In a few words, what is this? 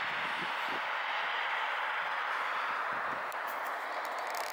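road traffic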